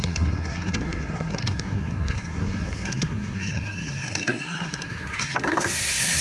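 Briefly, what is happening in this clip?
Keifuku Randen tram running along the track, heard from inside behind the cab: a steady low hum with scattered clicks of the wheels on the rails.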